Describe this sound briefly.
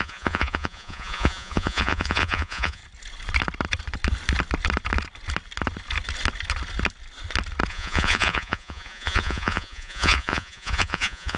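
Mountain bike descending a rough dirt trail at speed: constant rattling and knocking as it hits roots and rocks, with wind buffeting the microphone.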